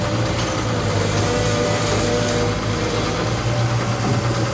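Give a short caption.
Diesel engine of a Komatsu PW160 wheeled excavator running steadily as it digs, with a few sharp knocks now and then.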